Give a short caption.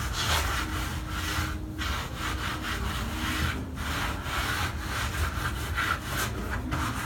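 Grout being rubbed by hand across the rough tiles of a mosaic panel: a continuous back-and-forth scraping and scrubbing.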